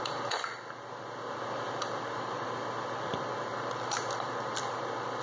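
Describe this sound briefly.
Scattered clicks, taps and knocks of Mitsubishi M000T20873 starter-motor parts being handled and taken apart by hand: the aluminium drive-end housing, pinion clutch and plastic shift fork rattling against one another and the table.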